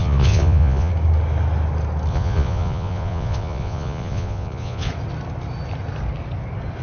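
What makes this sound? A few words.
bicycle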